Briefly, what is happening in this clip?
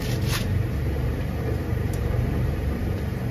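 Water at a rolling boil in a frying pan on a gas burner, a steady low bubbling rumble.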